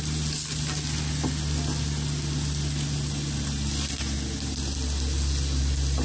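Scrambled eggs sizzling in a hot frying pan, with a few short scrapes and clicks of a spatula, over a steady low hum.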